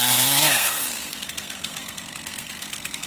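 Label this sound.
chainsaw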